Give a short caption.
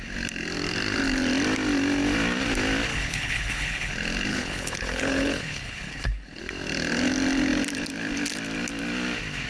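KTM dirt bike engine running under load.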